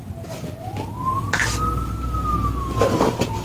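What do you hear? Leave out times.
A faint siren wailing, one slow rise and fall in pitch. A few soft clicks and taps come from paint cups being handled.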